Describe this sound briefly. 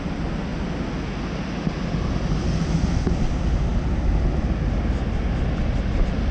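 Steady rush of ocean surf mixed with wind noise on the microphone.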